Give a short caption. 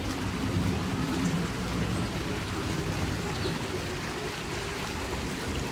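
Steady outdoor hiss of water, from the open river channel or light rain.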